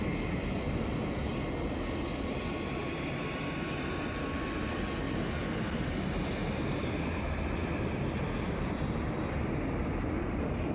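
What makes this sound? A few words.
jet engine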